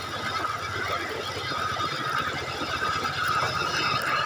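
All Blue Whoppler topwater lure being reeled in across a river, its rotating tail churning the surface with a steady squeaky burble over the rush of the current, with a few sharper splashes near the end.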